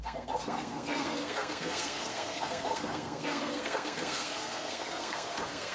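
Squat toilet flushing: a sudden low thump as it starts, then water from the cistern rushing steadily through the bowl.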